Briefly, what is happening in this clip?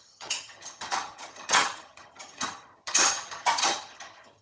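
Repeated clicks, knocks and rattles of a fluorescent tube being handled and fitted into a ceiling light fixture, coming in quick clusters with a few short pauses.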